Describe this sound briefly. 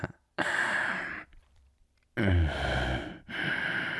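A man breathing heavily and sighing close to the microphone: about five long, separate breaths.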